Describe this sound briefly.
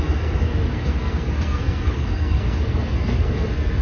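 Bilevel Amtrak Superliner passenger cars of a departing train rolling past, a steady low rumble of wheels on the rails.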